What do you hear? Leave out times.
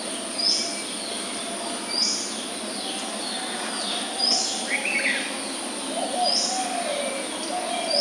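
Background nature ambience of birds.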